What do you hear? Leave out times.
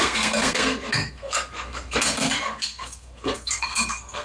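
Metal spoons and chopsticks clicking and scraping against ceramic bowls at a meal, in irregular, scattered clinks, with chewing and slurping in between.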